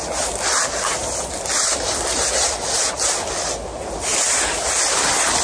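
Knife and gloved hands rustling and scraping through thick, wet moss while cutting mushrooms: a series of short, irregular swishes.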